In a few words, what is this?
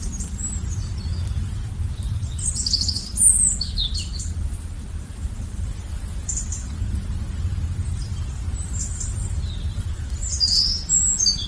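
bird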